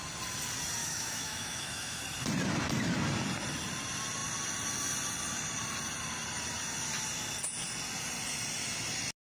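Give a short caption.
Steady machinery noise from a sugar mill's hydraulic truck-tipping platform as it lowers an unloaded cane truck back to level, with a faint, slowly wavering whine.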